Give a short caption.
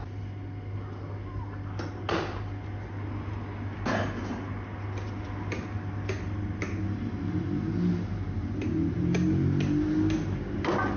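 Occasional sharp knocks and clinks of kitchen work over a steady low hum.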